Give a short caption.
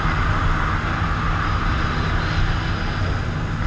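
Jet ski engine running under way, with wind buffeting the helmet-mounted microphone and spray and water rushing past.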